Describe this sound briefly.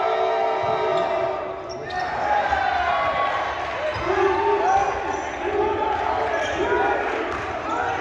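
Basketball game sounds in a reverberant gym: many voices of players and spectators calling out and talking over one another, with a basketball bouncing on the hardwood floor.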